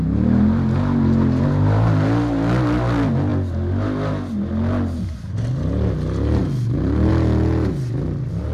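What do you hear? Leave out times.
Off-road side-by-side engines revving up and easing off again and again while crawling up steep rock ledges.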